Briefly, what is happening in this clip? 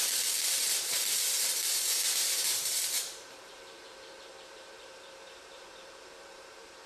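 Flux-core wire welder laying a single tack weld on steel flat bar.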